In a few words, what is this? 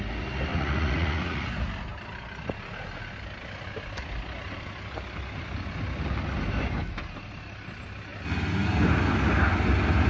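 SUV engine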